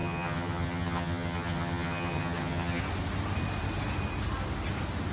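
Steady low mechanical hum under an even hiss, with a faint thin whine that comes and goes a few times.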